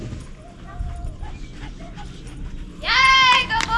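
A dog gives one loud, drawn-out, high-pitched bark about three seconds in.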